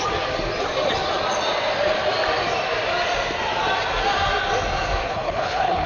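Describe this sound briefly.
Busy sports-hall background: indistinct voices of coaches and spectators from around the mats, with scattered thumps and knocks.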